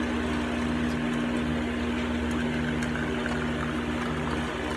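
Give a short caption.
Home espresso machine's pump running with a steady hum as an espresso shot pulls into a glass cup.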